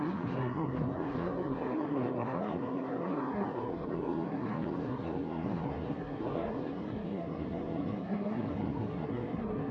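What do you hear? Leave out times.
Motorboat engine running at a steady pitch, over a steady rushing noise.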